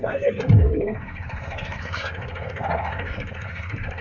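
Vehicle engine idling with a steady low rumble, heard from inside the cabin, with one heavy thump a little under a second in.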